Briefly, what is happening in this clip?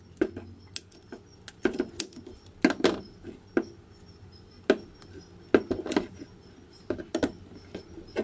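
Old black paint being scraped and chipped off the handles of a rusty pair of scissors with a metal blade.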